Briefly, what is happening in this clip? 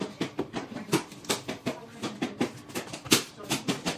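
Kitchen cleanup clatter.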